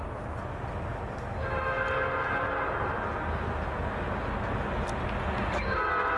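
Diesel locomotive air horn sounding from an approaching Norfolk Southern train: a chord of several steady tones held for about a second and a half starting about one and a half seconds in, then a second blast starting about five and a half seconds in, over a low rumble.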